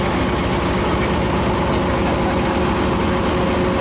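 Diesel locomotive engine idling steadily: a constant low throb with a steady hum over it.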